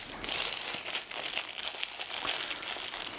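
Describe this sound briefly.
Small plastic bag of screws crinkling and rustling as it is handled and opened, with many short sharp clicks.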